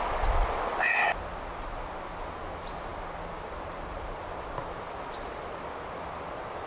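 One short, loud bird call about half a second in, then a quiet outdoor background with a few faint, high bird chirps.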